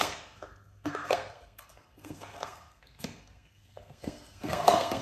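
Plastic baby-bottle parts being handled and fitted together: a string of about five taps, clicks and rustles, the loudest near the end.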